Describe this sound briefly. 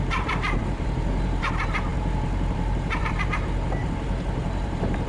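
Power-operated fabric soft top of an Audi RS5 Cabriolet closing: a steady motor whine with a handful of short squeaks over the car's 4.2 V8 idling.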